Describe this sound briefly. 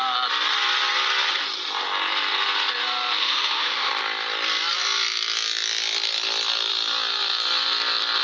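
Loud, steady car-cabin noise: a road rush with an even low engine hum beneath it.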